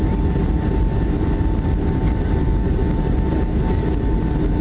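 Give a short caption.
Jet airliner's engines heard from inside the cabin while taxiing: a steady low rumble with a steady whine over it.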